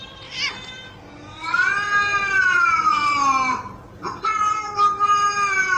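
A cat meowing: two long, drawn-out meows. The first rises and then falls in pitch; the second starts about halfway through and is still going at the end.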